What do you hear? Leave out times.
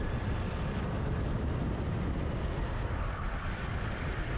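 Go-kart engine running hard at racing speed, heard from the kart's own onboard camera, its pitch rising and falling with throttle through the corners, under a heavy rush of wind on the microphone.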